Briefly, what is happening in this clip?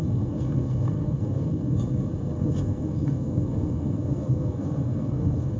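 A steady low hum.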